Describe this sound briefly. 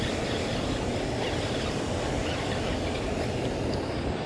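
Steady rumbling noise of rain and wind on the microphone.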